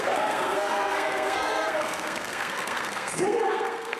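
Audience applauding, with voices calling out over the clapping.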